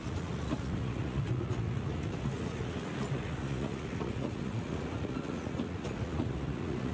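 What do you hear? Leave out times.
Passenger train coaches rolling past close by: a steady rumble of wheels on rails with the clickety-clack of wheels over rail joints.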